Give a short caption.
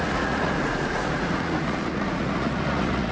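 Steam express passing at speed: LNER Peppercorn A1 Pacific 60163 Tornado and its long train of coaches rush through at about 75 mph.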